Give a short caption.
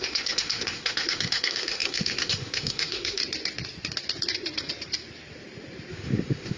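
Tumbler pigeon's wings flapping.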